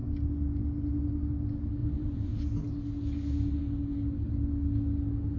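Steady low rumble with a constant, unchanging hum, heard from inside an aerial cable car cabin as it travels along its rope.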